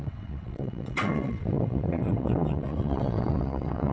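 A golf club striking a ball about a second in: one sharp crack with a short metallic ring.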